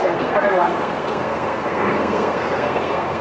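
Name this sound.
voice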